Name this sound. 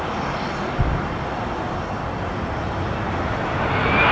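jet airliner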